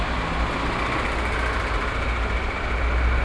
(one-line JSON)
{"title": "cologne, kalker hauptstraße, traffic under bridge", "date": "2009-06-25 13:48:00", "description": "soundmap nrw: social ambiences/ listen to the people in & outdoor topographic field recordings", "latitude": "50.94", "longitude": "7.02", "altitude": "50", "timezone": "Europe/Berlin"}